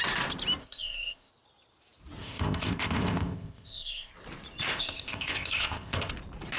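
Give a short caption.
Small birds chirping in quick, high runs, over handling noise of small plastic toy parts.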